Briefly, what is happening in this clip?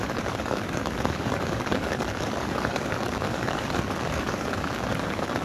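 Rain falling on a tent, heard from inside: a steady, dense spatter of many small drop hits on the fabric.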